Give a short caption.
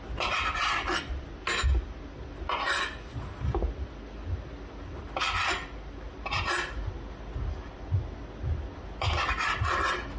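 Kitchen knife sawing through the crust of white sandwich bread on a cutting board.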